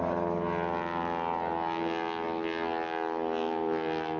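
Single-engine aerobatic biplane's piston engine and propeller running as it flies past overhead, a loud steady buzzing note with many overtones.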